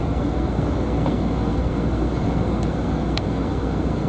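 Steady low outdoor rumble, even in level throughout, with two faint sharp clicks about two and a half and three seconds in.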